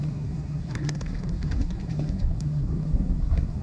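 Steady low hum of the boat's motor, with a run of light clicks and ticks from about a second in as a crappie is unhooked from a jig.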